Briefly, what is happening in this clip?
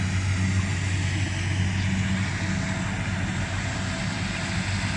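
Rice combine harvester's engine running steadily as it cuts, a low, even drone with a faint, constant mechanical clatter.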